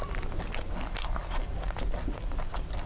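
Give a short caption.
A person biting into and chewing crunchy pastry close to the microphone: many sharp crunches and crackles in quick succession, all the way through.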